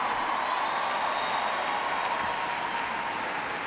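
A large audience applauding, a steady wash of clapping that slowly dies down.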